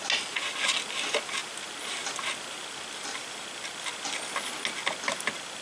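Soldering a lead on a radio's printed circuit board: scattered faint clicks and small crackles from the iron and solder at the joint, with one sharper click about a third of a second in.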